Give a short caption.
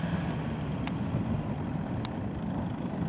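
Toyota Hilux pickup's engine running as it drives slowly over snow, steady throughout, with a few sharp clicks.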